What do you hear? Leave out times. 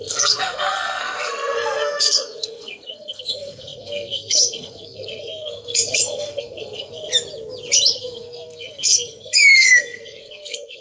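Small birds chirping in quick, repeated short high notes, one now and then falling in pitch, over a steady low drone.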